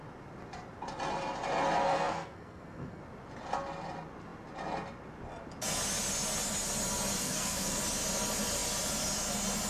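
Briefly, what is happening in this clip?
A few short noisy bursts.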